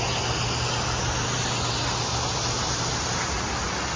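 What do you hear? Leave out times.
Steady rushing of water spilling over a small stone cascade into a pool, with a faint low hum beneath.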